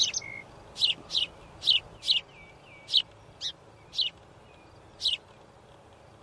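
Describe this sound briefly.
Small birds chirping.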